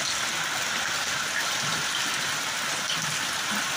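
Heavy rain falling steadily, an even hiss with scattered drops ticking close by.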